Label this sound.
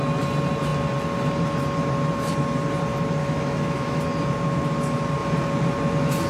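machine hum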